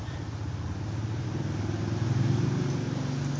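A low, steady-pitched motor hum that grows louder about two seconds in, then fades away.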